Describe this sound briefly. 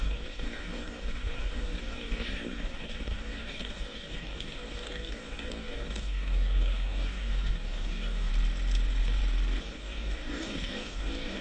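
On-board sound of an enduro motorcycle's engine as it is ridden.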